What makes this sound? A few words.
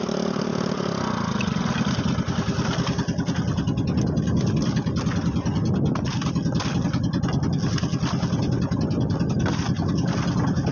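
boat engine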